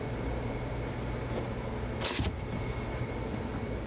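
A steady low hum with a faint high whine. About halfway there is a short loud scrape, and the whine stops. Near the end comes the rustling of a cardboard box and bubble-wrapped contents being handled.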